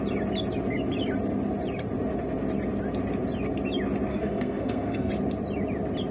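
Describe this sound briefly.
Caged budgerigar and cockatiels chirping in many short, rapid notes over the steady rumble of a moving train coach.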